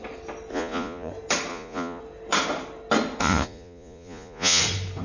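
Steel cookware knocking and clanking on a gas stovetop as a pressure cooker and a steel saucepan are moved and set down: about six sharp knocks, the loudest near the end, over a faint steady hum.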